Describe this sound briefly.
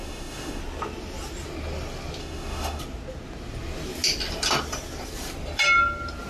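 Metal tools and parts clinking as they are handled on a tiled floor.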